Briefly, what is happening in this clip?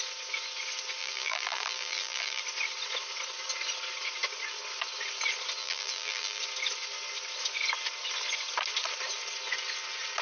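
Scattered light clicks and taps of small plastic model-kit parts being handled on a tabletop.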